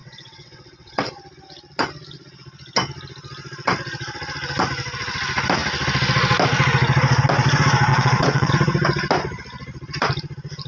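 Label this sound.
hammer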